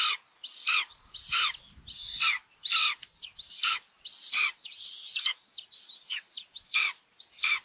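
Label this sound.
bird of prey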